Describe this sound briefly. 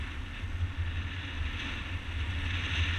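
Skate wheels rolling over asphalt with wind buffeting the camera's microphone: a steady rush and low rumble, with a few brief louder bumps along the way.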